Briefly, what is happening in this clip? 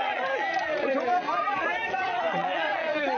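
Crowd of spectators, many men's voices shouting and calling out over one another, keeping up steadily.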